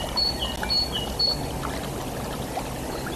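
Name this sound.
songbird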